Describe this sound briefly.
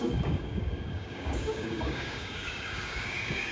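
JR East E127 series electric train pulling into the platform, rumbling closer.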